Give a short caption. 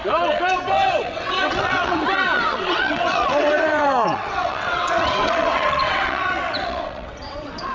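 A basketball being dribbled and bouncing on a gym's hardwood floor, with players' and spectators' voices and shouts carrying through the large hall.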